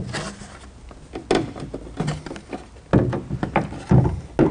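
Plastic pickup taillight assembly being handled as its wiring is reconnected and it is fitted back into the bed pillar: scattered light knocks and rubs, with a sharp click near the end.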